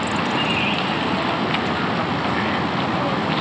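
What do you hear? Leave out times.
Steady ride noise from a bicycle on a park path.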